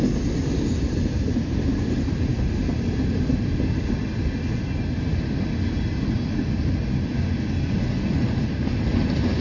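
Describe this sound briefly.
Empty coal hopper cars of a long freight train rolling past, a steady rumble of steel wheels on the rails.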